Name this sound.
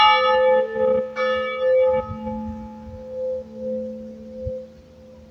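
church bell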